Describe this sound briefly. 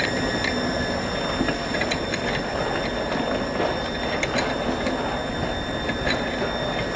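Ishikawa-type stirring mortar grinder running on test, its pestles turning through water in the bowl: a faint steady high whine with scattered light clicks and knocks.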